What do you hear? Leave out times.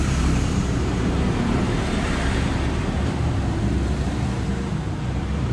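A motor vehicle engine running, its pitch stepping up and down with changing revs, over road noise.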